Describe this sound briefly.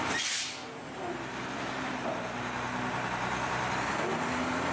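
Cummins ISC 8.3-litre diesel engine of a 1995 Ford LT8000 mixer truck running steadily.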